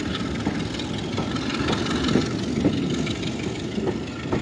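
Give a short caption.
Heritage diesel locomotive engines running as a train of coaches pulls out.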